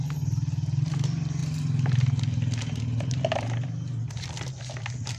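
A small engine runs steadily as a low, fast-pulsing hum, the loudest sound throughout. Over it come scattered light crackles and rustles of dry bamboo leaves and potting mix, handled while an alocasia is worked out of a plastic pot.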